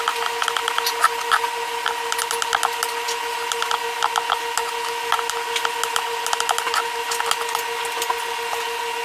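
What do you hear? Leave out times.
A large kitchen knife chopping offal on a cutting board.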